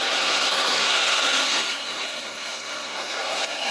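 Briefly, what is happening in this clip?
Shark Detect Pro IW3611 cordless stick vacuum switched on and running, vacuuming up rice grains scattered on the floor: a steady motor whine with a rush of airflow.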